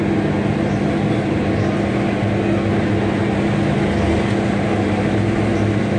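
Convection microwave oven running on preheat: a steady, even hum with a constant low tone.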